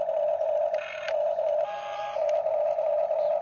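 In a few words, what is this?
toy excavator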